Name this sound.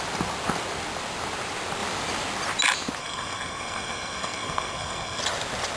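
horse hooves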